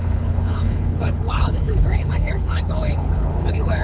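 Steady low drone of a BMW M850i convertible cruising at about 55 mph with the top down: its turbocharged V8 and road noise, heard from inside the cabin, with a voice talking over it.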